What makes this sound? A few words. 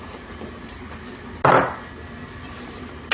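kitchen utensils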